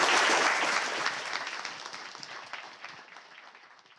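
Audience applauding, loud at first and then fading away over about four seconds.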